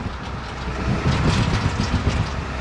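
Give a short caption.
Tractor's diesel engine running and changing pitch as its front-end loader scrapes manure from a concrete alley.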